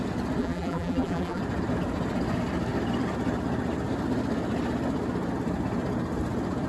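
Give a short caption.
Troy-Bilt Bronco automatic riding lawnmower running steadily while mowing and shredding light leaves.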